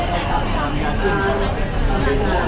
光田綜合醫院, Shalu Dist., Taichung City - Matsu Pilgrimage Procession
Matsu Pilgrimage Procession, Traffic sound, A lot of people